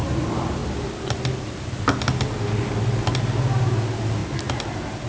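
A few faint, scattered clicks of a computer mouse over a low steady hum.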